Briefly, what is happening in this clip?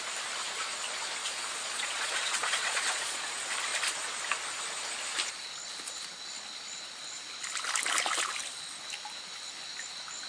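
Small shallow forest stream trickling, with a steady high-pitched trill over it. Now and then there are short splashes and rustles as hands reach into the water and grasses.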